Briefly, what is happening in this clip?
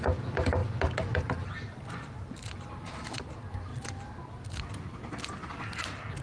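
Kitchen scissors snipping a fresh red chili into a bowl of sauce, with a metal spoon clinking against the ceramic bowl.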